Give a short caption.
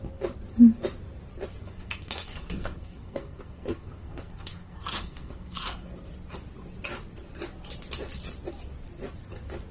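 Close-up crunching and chewing of raw cabbage, in irregular crisp bites with clusters of louder crunches.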